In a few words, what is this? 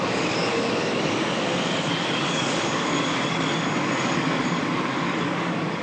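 train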